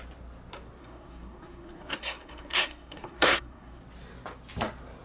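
Metal door-knob hardware being handled and screwed back together: scattered small clicks and scrapes of the knob and screw, with the loudest sharp knock just before three and a half seconds in.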